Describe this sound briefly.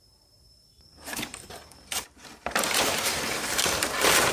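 Unpacking noise.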